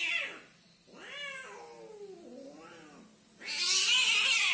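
Two domestic cats in a fight standoff, yowling: drawn-out wavering caterwauls that rise and fall in pitch, then a louder, harsher yowl about three and a half seconds in as they clash at the gate.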